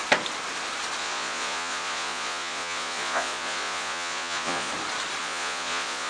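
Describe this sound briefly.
A hammer driving nails into wooden planks.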